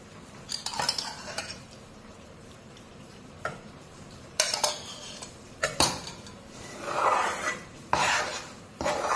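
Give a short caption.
Steel ladle scraping and stirring against a metal pan, mixing roasted gram flour with hot ghee into a paste. A few separate scrapes.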